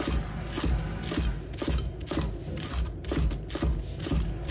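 Knife cutting coriander stalks into short pieces on a cutting board, an even stroke with a soft thump about twice a second.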